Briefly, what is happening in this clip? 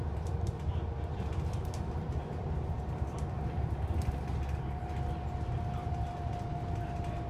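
Interior sound of a Scania Enviro 400 double-decker bus under way: a steady low diesel and road rumble, with a whine that drifts in pitch as the bus changes speed, and interior fittings clicking and rattling.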